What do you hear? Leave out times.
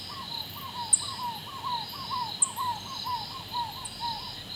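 African barred owlet calling.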